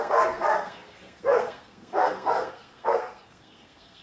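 A dog barking: a quick run of barks, then a few single barks spaced about half a second to a second apart, stopping a little after three seconds in.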